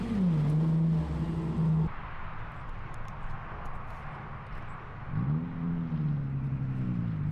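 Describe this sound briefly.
Drift cars, among them a Nissan 350Z and a turbocharged Mazda Miata, revving hard and easing off again and again as they slide.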